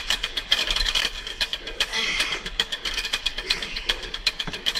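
Close, rapid clicking and scraping of a climber scrambling up granite boulders: shoes and hands on rough rock and gear rattling, many small ticks a second with no steady tone.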